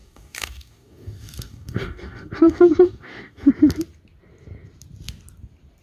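A cat biting and chewing on a Wiener sausage held to its mouth: scattered wet smacks and clicks, with a few short pitched grunting sounds in two clusters around two and a half and three and a half seconds in.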